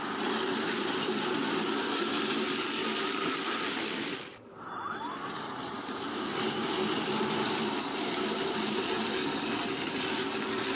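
Ecovacs Goat G1 robot lawn mower's brushless electric motors whirring steadily as it is driven across grass by remote control in manual mode. The sound drops out briefly a little before halfway, then resumes.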